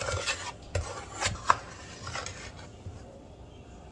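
A metal measuring cup scooping and scraping through flour in a container, with a few light clicks against the rim, busiest in the first two seconds and quieter after.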